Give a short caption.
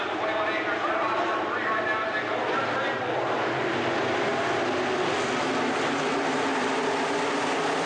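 A pack of IMCA Sport Modified dirt-track race cars, V8 engines, racing around the oval. Several engines overlap in one loud, continuous drone that shifts in pitch as the cars pass.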